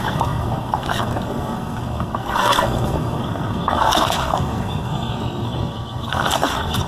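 Pool water splashing and sloshing in short bursts, about four of them, as a Standard Poodle puppy wades and dips its muzzle under the surface after a sunken chew toy, with low lapping between the bursts.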